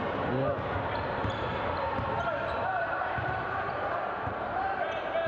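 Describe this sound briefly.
Basketballs bouncing on a hardwood gym floor during a full-court scrimmage, with indistinct players' voices and calls in a large gym.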